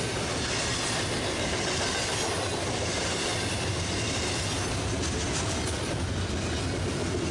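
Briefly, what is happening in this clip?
Double-stack intermodal train's container well cars rolling past close by: a steady rumble and rattle of steel wheels on rail.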